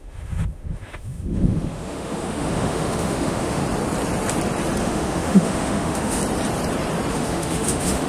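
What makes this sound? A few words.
rooster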